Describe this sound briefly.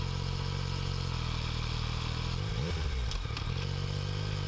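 Yamaha Tracer 900's three-cylinder engine running under way.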